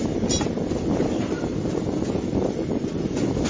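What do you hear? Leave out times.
Passenger train coaches running along the track, heard from inside a coach at the open door: a steady rumble of wheels on rails, with a few short sharper rattles.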